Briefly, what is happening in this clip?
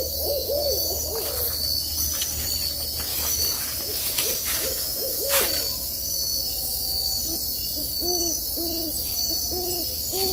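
Owl hoots.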